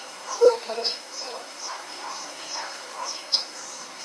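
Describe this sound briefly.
Birds chirping, faint: a steady scatter of short, high notes, with lower, shorter calls and a few sharp clicks between them.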